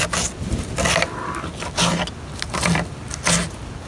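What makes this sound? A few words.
chicken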